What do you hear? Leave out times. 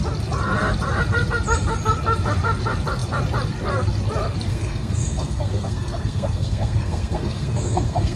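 Chicken clucking.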